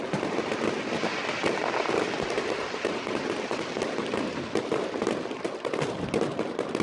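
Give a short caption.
Fireworks display going off without pause: many rapid, overlapping bangs and pops from aerial shells and ground fountains.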